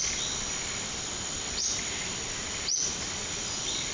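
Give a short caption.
Outdoor insect chorus: a steady high drone.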